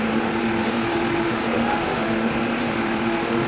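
Steady machine hum with two steady low tones over a noisy hiss, with a few faint light ticks.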